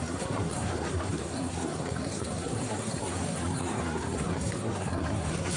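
Wind rushing over a phone microphone on a moving Bajaj Pulsar motorcycle, with the engine running steadily underneath at cruising speed.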